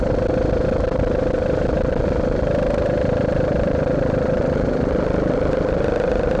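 Racing powerboat engines running at speed: a steady high-pitched drone that starts abruptly and dips slightly in pitch near the end.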